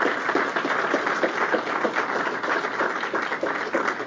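Audience applauding: many people clapping together, steady and dense throughout.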